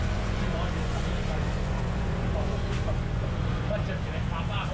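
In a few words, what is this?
crowd chatter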